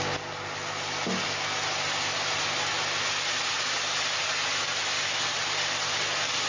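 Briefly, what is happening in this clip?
Onion-tomato masala sizzling steadily in a hot frying pan after water from boiled chana dal is poured in, as it is stirred with a spatula.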